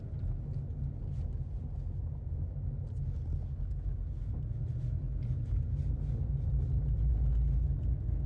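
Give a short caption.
Pickup truck driving slowly on a snowy dirt road, heard from inside the cab.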